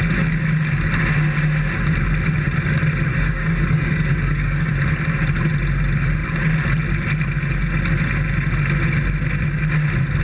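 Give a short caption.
Dirt-track race car engine running at a steady, even speed, heard from inside the car's cockpit, with no revving up or down.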